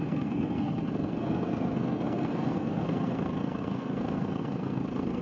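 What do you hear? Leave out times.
Several small two-stroke moped engines running together, a loud, steady mix of idling from a group of mopeds.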